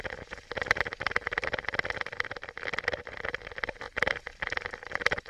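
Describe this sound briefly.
Specialized downhill mountain bike ridden fast down a dirt trail: a steady rush of wind and tyre noise over the ground, broken by frequent clatters and knocks as the bike hits bumps. Wind on the microphone dominates.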